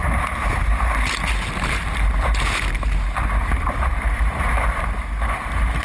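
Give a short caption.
Breaking surf and churning white water rushing and splashing around a kayak's bow, with wind buffeting the microphone.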